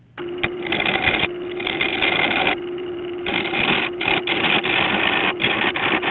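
Wood lathe running with a steady hum while a gouge cuts a spinning dead-ash bowl blank, giving a rough scraping hiss that rises and drops as the tool bites and eases off. It starts abruptly about half a second in and stops just before the end.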